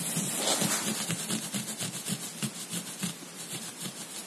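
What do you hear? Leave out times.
Fingers scratching and rubbing on a low-pile carpet in a quick run of faint scratches.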